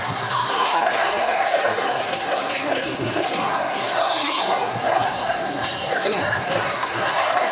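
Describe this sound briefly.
Basketball game play in a large hall: a ball bouncing on the hardwood court amid players' and spectators' calls and shouts, with sharp knocks scattered through.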